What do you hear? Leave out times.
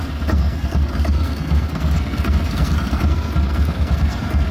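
Tractor engine running steadily with a low, pulsing throb as the tractor, fitted with a post-hole digger auger, drives across the yard.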